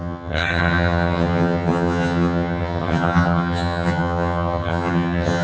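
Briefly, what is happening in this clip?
A basketball bouncing and thudding on a hardwood court during a pickup game, in a series of sharp knocks, under indistinct voices of players.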